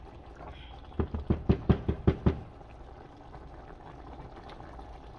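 A plastic spatula knocks about six times in quick succession against the rim of a large pot, over the steady bubbling of a simmering leafy stew.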